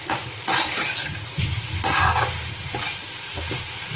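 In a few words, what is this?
stirring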